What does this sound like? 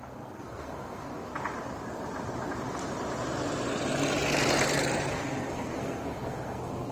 Sound effects > Vehicles
Bicycle pass right to left HZA
iPhone 16 stereo recording of a bicycle passing.
pedaling, bicycle, cycle